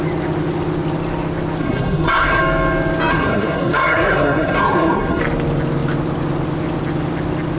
A detailed recording of wildlife and suroundings at the bend of the River Coquet as it leaves the cozy village of Warkworth, Northumberland.
Recorded on an early Saturday afternoon in the Spring 2015.
Morpeth, UK